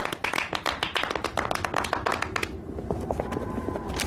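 A small crowd clapping: quick, irregular separate claps that thin out and stop about two and a half seconds in.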